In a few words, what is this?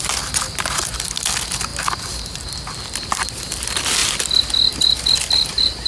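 insect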